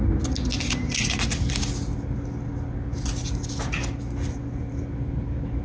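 Clear plastic coin sleeve crinkling in the fingers as a copper round is handled and turned over, in two bursts: about half a second in and again around three seconds in. A steady low hum runs underneath.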